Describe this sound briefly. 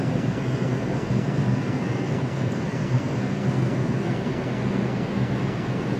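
New York City Subway R142 train standing at the platform with its doors open, its onboard equipment running with a steady low hum.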